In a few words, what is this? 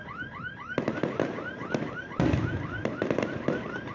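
fireworks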